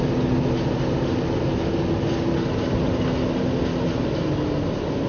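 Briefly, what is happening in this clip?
New Holland 8070 combine harvester's diesel engine running hard with its half-tracks churning and rattling in deep mud. The engine note holds steady.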